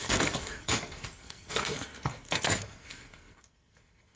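Rustling and light clicks of a sled harness's nylon straps and plastic buckle being handled: several short clicks in the first three seconds, a brief lull, then two more clicks near the end.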